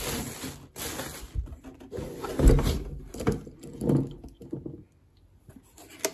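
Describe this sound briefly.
Rustling and crinkling of a white wrapping sheet as it is pulled off a boxed projector, with a few knocks from handling in its foam packaging.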